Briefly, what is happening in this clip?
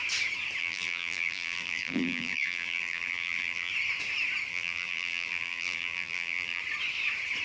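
A large flock of young broiler chicks peeping all together, a dense, continuous high-pitched chorus, with a few short knocks now and then.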